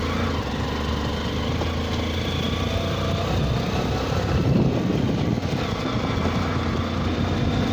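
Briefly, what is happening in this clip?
A vehicle's engine running steadily while under way, a constant low rumble with a steady whine over it.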